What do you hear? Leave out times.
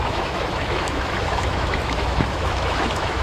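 Creek water running over rocks, a steady rushing.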